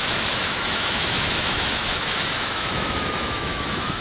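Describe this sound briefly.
Electric motor and pusher propeller of a Bixler 2 foam RC plane whining steadily under heavy wind rush on the onboard microphone.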